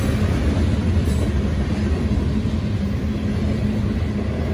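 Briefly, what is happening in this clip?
Freight train of covered hopper cars rolling past close by: a steady rumble and clatter of steel wheels on the rails.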